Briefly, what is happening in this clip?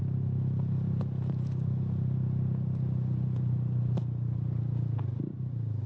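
Suzuki Gixxer motorcycle engine running through a Yoshimura aftermarket exhaust while being ridden. The exhaust note holds steady in stretches and several times drops away and picks up again as the throttle changes, with occasional clicks.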